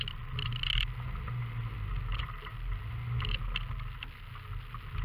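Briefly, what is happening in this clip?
Fiat Panda 4x4 driving slowly over a rough gravel forest track: a low engine drone under dense rattling and crunching of stones under the tyres.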